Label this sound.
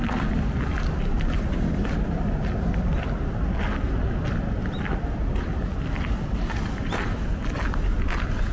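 footsteps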